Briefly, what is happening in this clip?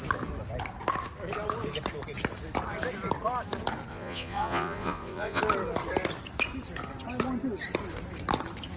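Pickleball paddles hitting a plastic ball in rallies, sharp pocks at irregular intervals all through, with people's voices in the background.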